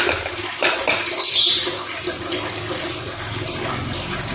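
A few sharp taps and a short hiss in the first two seconds, then a motorbike engine's low hum that grows slowly louder from about halfway.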